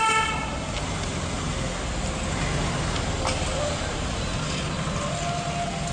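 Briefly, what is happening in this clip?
Twin ALCO WDM-3D diesel locomotives chugging with a steady low throb as they pull a train away.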